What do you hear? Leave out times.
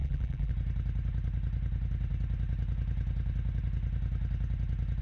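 Polaris Scrambler 1000 ATV engine running steadily, its note holding the same throughout.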